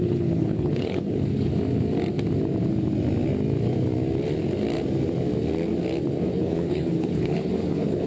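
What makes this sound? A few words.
motorcycle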